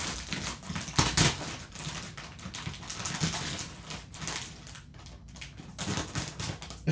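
Clear plastic wrapping crinkling and crackling as it is cut and pulled open by hand, loudest about a second in.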